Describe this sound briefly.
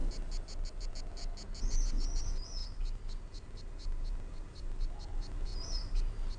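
Cricket chirping steadily in evenly spaced high chirps.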